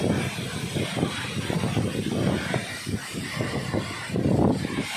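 Waterfall rushing into a rock pool: a steady noisy roar that swells and dips unevenly.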